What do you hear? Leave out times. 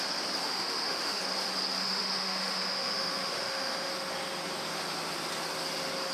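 Kobelco SK850 demolition excavators working a concrete structure: a steady engine drone under a steady high whine.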